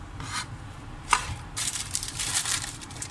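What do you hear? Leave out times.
Kitchen knife scraping and tapping on a plastic cutting board while the root ends of white beech mushrooms are cut off and gathered up by hand: a string of scattered taps and scrapes.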